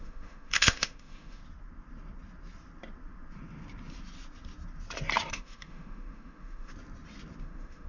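A pistol handled in and out of its hard plastic case: two sharp knocks of hard plastic and metal, the louder about half a second in and another about four and a half seconds in, with soft rubbing and small clicks between.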